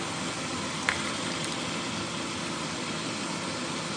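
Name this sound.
boiling liquid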